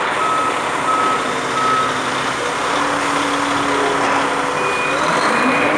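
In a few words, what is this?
backup alarm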